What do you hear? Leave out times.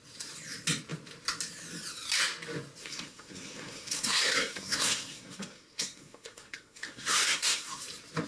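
Black rubber rubbing strake being pulled, rubbed and slapped against a wooden workbench as it is handled, in irregular scrapes and knocks with a few louder ones.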